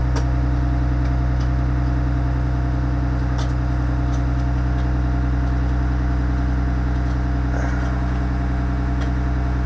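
2017 IC CE school bus's diesel engine idling steadily, heard from inside the cab.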